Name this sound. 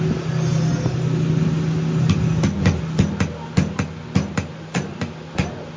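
metal tapping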